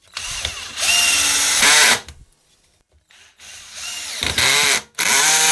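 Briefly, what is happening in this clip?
Ginour 12 V cordless drill driver with a Phillips bit driving a small screw into pallet wood. The motor whine rises in pitch as it speeds up, in two spells.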